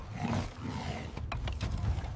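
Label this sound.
stone knocking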